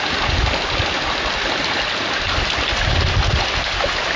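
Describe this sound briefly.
Shallow rocky stream trickling steadily over stones.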